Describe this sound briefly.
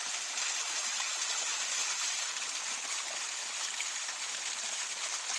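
Small natural waterfall splashing over rocks into a shallow pool: a steady, even rush of falling water.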